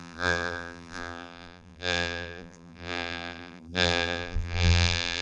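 A mountain biker's heavy breathing close to the microphone: about five hard breaths in a row, roughly one a second.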